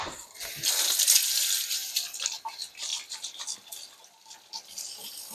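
Kitchen tap running into a sink as hands are washed under it. The water is loudest in the first couple of seconds, then gets lighter, with small splashes and clicks.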